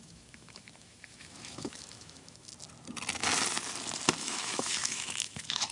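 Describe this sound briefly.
Close-miked crunching and chewing of a sauce-dipped deep-fried cheese ball with a crisp glutinous-rice crust.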